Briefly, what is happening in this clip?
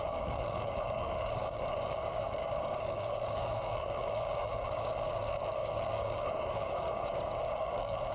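Steady wind and tyre noise from a bicycle rolling along an asphalt road, heard as an unbroken drone through a handlebar-mounted camera.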